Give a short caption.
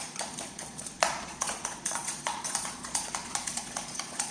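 Two eggs being beaten with a fork in a plastic container: rapid clicking and tapping of the fork against the container, in bursts with short pauses.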